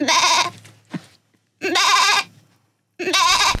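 Three short bleat-like vocal calls, each about half a second long with a wavering pitch, and a brief fainter call between the first two.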